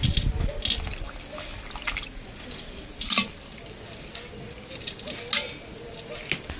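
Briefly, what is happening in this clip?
A spoon scooping thick yogurt from a bowl and dropping it into a clay pot: soft wet squelches broken by about five sharp clicks of the spoon against the bowl and the pot's rim.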